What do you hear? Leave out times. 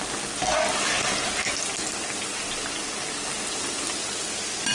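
Crunching of crisp fried doughnuts, in irregular crackles.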